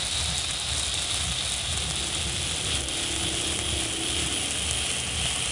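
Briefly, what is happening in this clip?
Handheld ice fountain firework burning, a steady hissing spray of sparks, with a faint high tone that slowly falls in pitch as it burns.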